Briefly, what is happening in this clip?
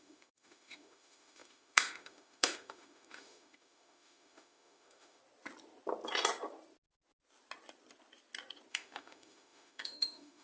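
Scattered clicks, taps and rustles of hands handling and pressing together the plastic housing of a KGTEL keypad mobile phone during reassembly.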